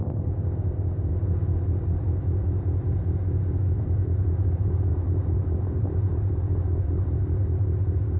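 Steady low engine rumble, even and unbroken.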